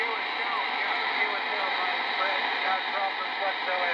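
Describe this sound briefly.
RCI-2980 radio's speaker on the 11-metre CB band: steady static hiss with a weak, wavering voice under it, the sound of a distant station coming in by skip.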